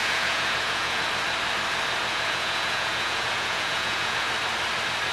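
Steady hum and hiss from the HB-E300 'Kairi' hybrid diesel train standing idle at the platform, with a thin steady high whine over it.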